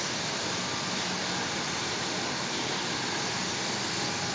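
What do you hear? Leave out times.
Automatic ceramic plate glazing machine running: a steady, even hiss with a faint hum, unchanging throughout.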